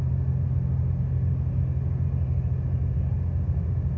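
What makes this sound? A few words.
carillon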